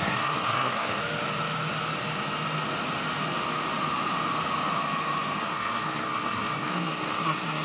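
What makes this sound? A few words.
leaf blower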